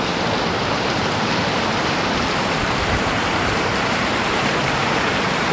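Steady rush and patter of water from a children's splash-pool spray fountain jetting into the shallow pool.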